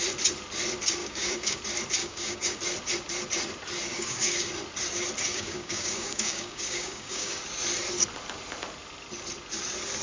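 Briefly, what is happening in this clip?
600-grit sandpaper worked by hand on a rod in the throat and feed ramp of a 1911 .45 barrel, rubbing out tool marks and scratches.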